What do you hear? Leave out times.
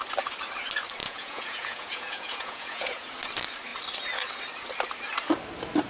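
Boiled peanuts in the shell being cracked open by hand: scattered small clicks and snaps of the damp shells.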